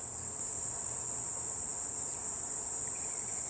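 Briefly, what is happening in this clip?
A steady, high-pitched insect chorus: an unbroken trill that keeps the same pitch and level throughout.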